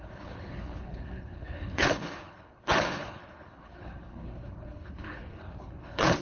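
Three handgun shots: two about a second apart, then a third some three seconds later, each trailing off in a short echo.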